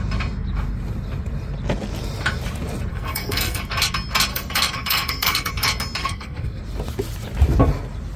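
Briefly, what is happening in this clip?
Irregular bursts of small metal parts clinking and rattling: a flat washer and nut being worked onto a bolt by hand, behind a plastic bumper.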